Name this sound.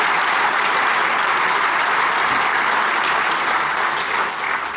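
applause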